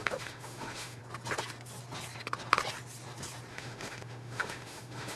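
Pages of a glossy album photobook being turned and handled: light paper rustles and a few soft taps and clicks, over a faint steady low hum.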